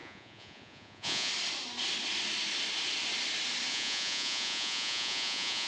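A loud, steady hiss starts suddenly about a second in and runs on evenly, with a brief dip just after one and a half seconds in.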